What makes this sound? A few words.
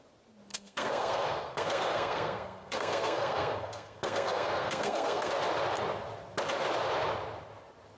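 revolver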